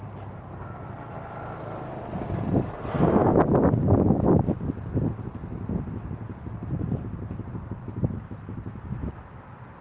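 The V-twin engine of a 2013 Arctic Cat Wildcat 1000 idling with a steady low hum, heard close at its ceramic-coated exhaust and growing fainter toward the end. A louder rush of noise, most of all about two and a half to four and a half seconds in, sits over it.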